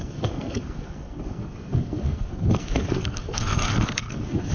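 Wind buffeting the microphone and choppy water slapping a boat's hull, with scattered short knocks and clicks in the second half.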